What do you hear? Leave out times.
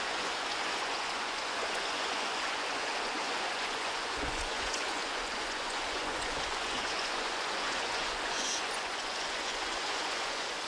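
Steady rush of river water running through a riffle on the Klamath River.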